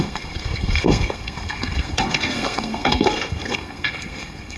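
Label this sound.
knocks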